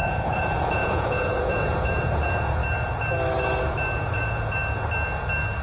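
Union Pacific freight locomotive's air horn sounding for a grade crossing: a short blast about three seconds in and a long blast starting near the end, the close of the standard long-long-short-long crossing signal. Underneath are the low rumble of the approaching train and the crossing bell ringing steadily.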